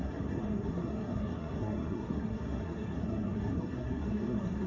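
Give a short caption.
Steady cabin drone of a CRJ-200 airliner in cruise: its rear-mounted GE CF34 turbofans and the airflow along the fuselage, with a constant hum and a few fixed tones.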